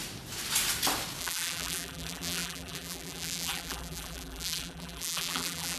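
Clear plastic bag and bubble wrap crinkling and rustling in irregular bursts as they are pulled off a car side mirror by hand.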